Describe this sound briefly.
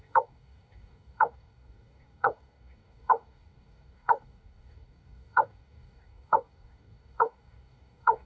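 Watercock calls: a series of short, sharp notes, each dropping in pitch.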